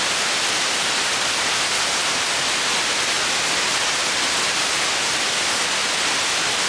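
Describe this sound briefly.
Steady, even hiss of static with no other sound: the noise of an old recording or film transfer.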